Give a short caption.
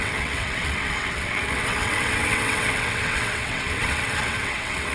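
Single-cylinder dual-sport motorcycle engine running under throttle as the bike climbs a rough dirt trail, heard from the rider's helmet with a steady rush of noise. The engine note swells and eases with the throttle.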